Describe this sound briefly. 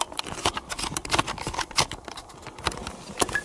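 Irregular footsteps, scuffs and knocks on rock.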